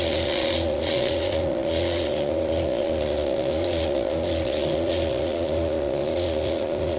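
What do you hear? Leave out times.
A DPL-200 200 W pulsed laser cleaning machine stripping paint from a white car panel. It gives a steady machine drone with a few fixed tones, under a continuous hissing crackle as the paint is burnt off.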